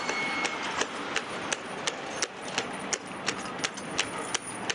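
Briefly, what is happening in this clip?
Tram running along street rails with a steady rumble.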